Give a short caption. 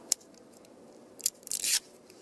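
Handling noises: a plastic bottle and a padded nylon jacket sleeve rustling and knocking.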